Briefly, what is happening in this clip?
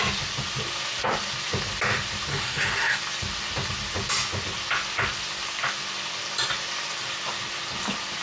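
Minced meat frying in a pan: a steady faint sizzle broken by irregular sharp pops and crackles, about a dozen in all.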